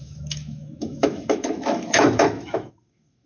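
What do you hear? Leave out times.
Handling noise as wires and crimp terminal lugs are sorted by hand.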